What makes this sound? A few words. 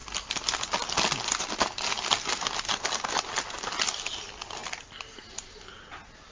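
wrapper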